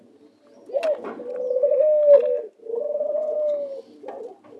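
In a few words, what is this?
dove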